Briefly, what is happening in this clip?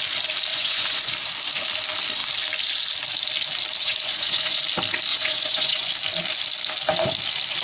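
Chapli kebabs shallow-frying in hot oil in a frying pan, a steady sizzle. A few short clicks and scrapes of a metal spatula against the pan come as the kebabs are lifted out.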